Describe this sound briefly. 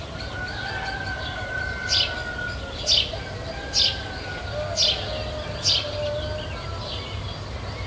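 Birds calling at dawn in the countryside.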